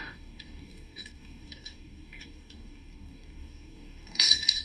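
Ice clinking and ringing against the side of a glass of highball as it is lifted to drink, near the end. There is a short rush of noise at the start and faint small clicks between.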